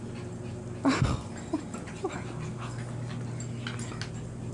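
Dogs whimpering and panting, with short rising whines, a few clicks, and a louder burst with a thump about a second in.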